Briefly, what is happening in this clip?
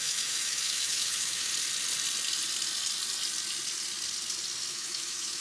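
Kitchen faucet running a steady stream into a stainless sink.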